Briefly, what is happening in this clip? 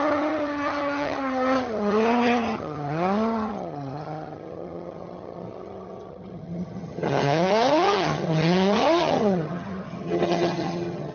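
Supercar engines, among them a Lotus Evora GT430 and a Ferrari FXX K, revved hard and dropping back over and over while the cars spin donuts and powerslide, with tyres scrubbing on the tarmac.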